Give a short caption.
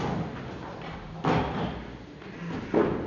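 Thuds and knocks of chairs being handled and set down on a wooden stage floor, about six irregular impacts, echoing in a large hall.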